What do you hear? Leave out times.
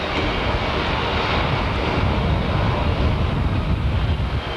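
Turboprop engines of a formation of Embraer Tucano aerobatic aircraft running steadily on the runway.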